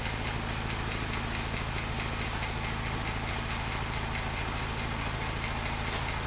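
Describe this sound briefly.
Engine of a portable band sawmill running steadily at idle, with a fast even beat.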